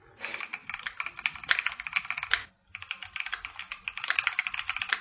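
Fast typing on a Keychron Q1 mechanical keyboard with an aluminium plate, Gateron G Phantom Blue switches and PBT keycaps: two quick runs of key clicks with a short pause about halfway through.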